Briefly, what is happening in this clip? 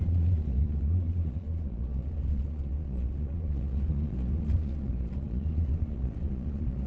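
Intercity coach's engine and tyres running steadily at cruising speed, heard from inside the cabin: a deep, even drone with occasional faint clicks.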